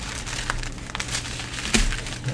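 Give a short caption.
Small plastic bags of diamond painting drills crinkling and rustling as they are handled.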